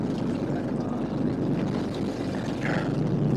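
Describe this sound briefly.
A fishing boat's engine running steadily under wind and sea noise.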